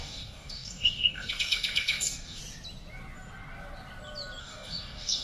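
Birds chirping: a quick run of short high chirps about a second in, and more scattered chirps near the end, over a faint low background hum.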